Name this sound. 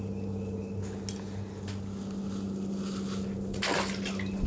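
fishing tackle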